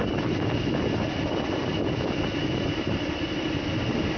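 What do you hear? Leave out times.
Mobile crane's engine running steadily during a lift, with a constant high whine over the hum.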